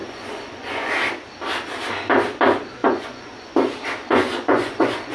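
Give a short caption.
Chalk writing on a blackboard.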